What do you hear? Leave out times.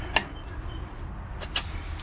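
Metal clicks and clinks of drum brake shoes, springs and adjuster hardware being worked into place by hand on a 1995 Chevy Silverado's rear backing plate. There are about eight single knocks, spaced irregularly.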